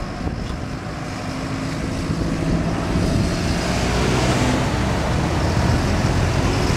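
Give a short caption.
Road traffic passing, with vehicle engines humming.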